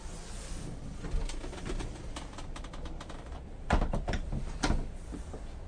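Clicks and knocks of a motorhome's wooden washroom door being handled and opened, the two loudest knocks about three and a half and four and a half seconds in, over a steady low rumble.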